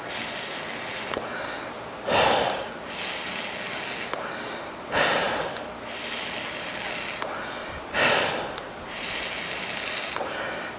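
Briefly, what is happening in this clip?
A person vaping mouth-to-lung on a YachtVape Pandora DOTRBA boro tank in a dotMod dotAIO.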